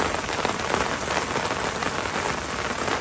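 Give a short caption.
Heavy rain falling steadily on a wooden roof, a dense, even patter that does not let up.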